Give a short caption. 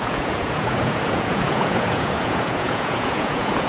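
Ocean surf washing in.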